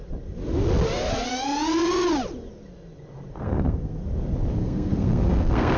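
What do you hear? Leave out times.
FPV racing quadcopter's electric motors whining, rising and falling in pitch with the throttle.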